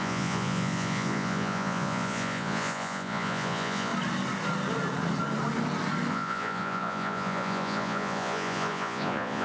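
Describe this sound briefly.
A pack of banger-racing cars running hard around a tarmac oval, their engines revving up and down over one another with tyres skidding.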